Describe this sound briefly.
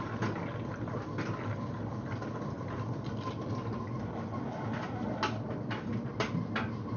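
Electrolux heat pump condenser dryer running a cycle with a steady hum, while water poured into its open top trickles and splashes to test the drain pump.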